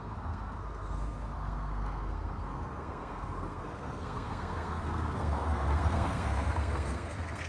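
Steady outdoor street noise with a low rumble, swelling to its loudest about six seconds in.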